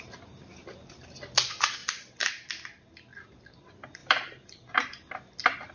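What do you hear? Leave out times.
Close-miked eating sounds of phuchka (pani puri): chewing a crunchy mouthful and cracking the crisp hollow puri shells with the fingers, with light clinks of a spoon against glass bowls. The crunches and clicks come in irregular clusters.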